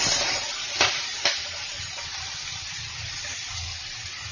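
Chopped onions sizzling in hot oil in a kadhai, with two clicks of a steel spatula against the pan about a second in; the sizzle then settles to a soft hiss.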